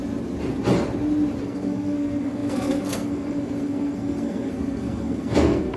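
A steady mechanical hum over a light hiss, broken by a sharp knock about half a second in and another near the end.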